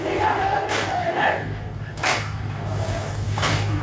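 Onamkali dancers clapping their hands in unison: three sharp group claps about a second and a half apart, at about one, two and a quarter, and three and a half seconds in. A group of men's voices calling out at the start fades away after about a second and a half.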